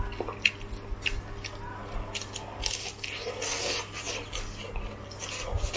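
Crunching and chewing of crispy battered fried shrimp: irregular crisp crackles throughout, over a steady low hum.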